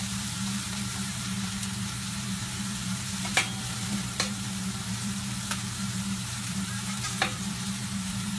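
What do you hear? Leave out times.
Meat and vegetables sizzling steadily on a teppanyaki flat-top griddle over a low steady hum.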